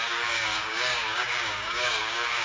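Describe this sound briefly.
Cordless Dremel rotary tool running with its bit grinding inside the cut centre hole of a Morgan silver dollar, cleaning flaws off the cut edge so the ring won't split or crack later.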